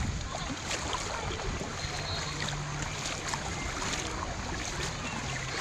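Water sloshing and lapping right at the microphone as it rides at the surface of a shallow lazy river: a steady rush with many small splashes.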